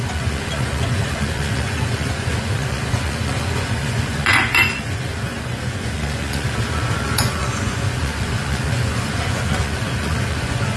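A metal spoon clinking against a ceramic rice bowl: two quick clinks about halfway through and one more a few seconds later, over a steady low rumble of background noise.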